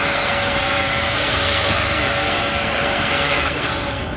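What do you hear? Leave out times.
A steady engine drone with a hum of several steady pitches over a noisy rush.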